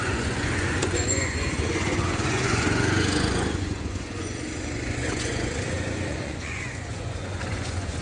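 Steady low engine rumble with indistinct voices in the background and a couple of sharp knocks.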